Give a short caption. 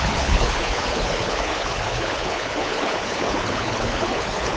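Shallow river flowing over stones, a steady even rush of water.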